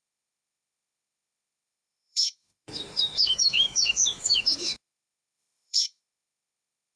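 Papa-capim seedeater singing a two-second phrase of quick whistled notes in the 'grego flautado' style, with one sharp chirp shortly before it and another about a second after it. The recording is noise-cleaned, so there is dead silence between the sounds.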